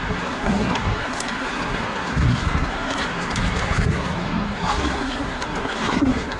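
A hand squishing and kneading chicken pieces with thick yogurt in an aluminium pot: wet squelching, with a few sharp knocks in the second half. A steady low hum runs underneath.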